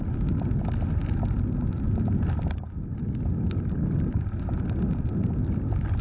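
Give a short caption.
Continuous rattle and rumble of a mountain bike with knobbly tyres riding over cobblestones, picked up through a camera mounted on the bike, with rapid uneven jolts from the stones and some wind on the microphone.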